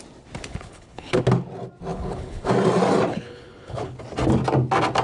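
Hand tools working a small screw out of a lorry wing's marker lamp: a few knocks and clicks, a scraping, rasping stretch about two seconds in, then more knocks near the end.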